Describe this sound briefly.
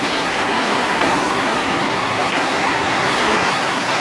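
Steady wash of small sea waves breaking on a sandy harbour beach, with a few faint clicks over it.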